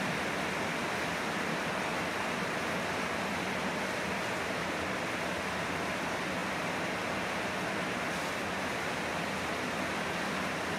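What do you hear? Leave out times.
Shower water spraying steadily onto a tiled bathroom floor, a constant rush of falling water.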